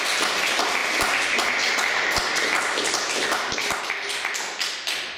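Audience applauding, starting suddenly and thinning out near the end into a few separate claps.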